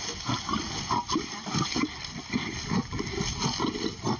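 Male lion growling in short, low, rough bursts, a few a second, while it guards a meat pile from a lioness.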